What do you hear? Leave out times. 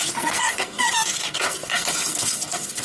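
Cardboard template rustling and scraping as it is pressed and slid into place against the bus wall, with a few short high squeaks.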